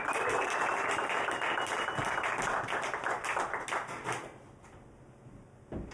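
A small audience applauding, with a thin high tone held over the first two seconds; the clapping thins out and stops about four seconds in.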